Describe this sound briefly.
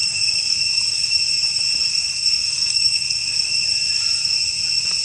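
Steady, high-pitched drone of forest insects, one unbroken pitch with overtones, over a low hum.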